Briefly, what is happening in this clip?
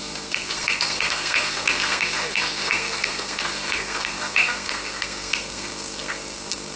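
Scattered applause from an audience.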